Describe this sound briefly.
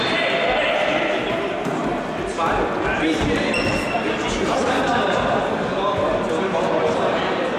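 Floorball game in a reverberant sports hall: players shouting to each other amid frequent sharp clacks of sticks and the plastic ball, with brief high squeaks of shoes on the wooden floor.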